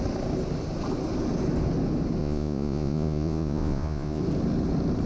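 Motorcycle running steadily on the road, its engine drone mixed with wind noise on the microphone.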